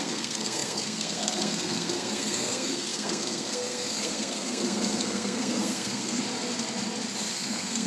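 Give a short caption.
N scale model freight train rolling along its track: a steady rattling hiss of the cars' wheels on the rails.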